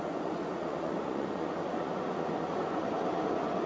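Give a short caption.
High Speed Train (InterCity 125) moving slowly out, its Mark 3 coaches rumbling along the track.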